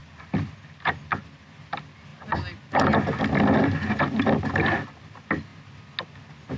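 Handling noises on a plastic sit-on-top kayak while a spotted bay bass is unhooked: scattered knocks and taps against the hull, with a louder rustling, rattling stretch in the middle as the fish moves about on the deck.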